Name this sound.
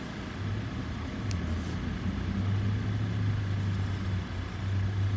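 rumble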